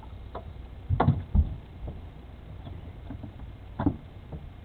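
Gear knocking and clattering as it is handled in a fishing boat's open storage compartment: a quick cluster of knocks a little over a second in and a single knock about four seconds in, over faint steady background noise.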